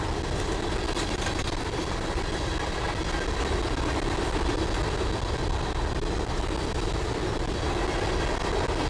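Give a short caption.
A freight train of coal hopper cars rolling past close by, its wheels running on the rails in a loud, steady noise.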